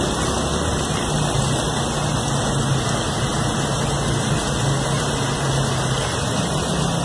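Steady rushing of flowing water.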